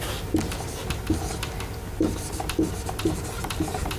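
Marker writing on a whiteboard: a handful of faint, short pen strokes as the figure and word are written.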